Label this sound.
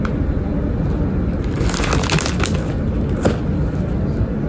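plastic bag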